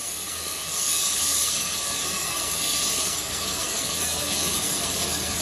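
Pieces of iguana meat sizzling in a cooking pan, a steady hiss that grows slowly louder.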